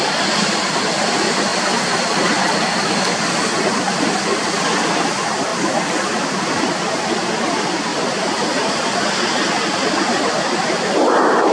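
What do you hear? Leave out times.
Steady rush of sea waves washing near the shore.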